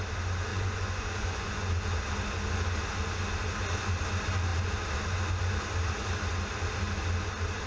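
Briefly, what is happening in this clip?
Yamaha FZ6R motorcycle's 600 cc inline-four engine running at a steady cruise, mixed with wind and road noise.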